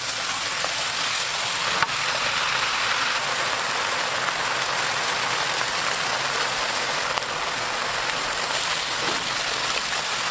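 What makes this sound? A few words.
frying food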